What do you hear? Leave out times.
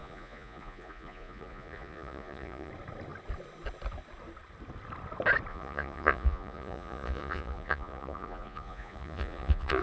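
Underwater sound picked up by a camera in a waterproof housing.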